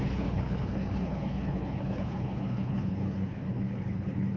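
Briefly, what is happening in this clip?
Engine of a rice harvesting machine running steadily, an even low hum.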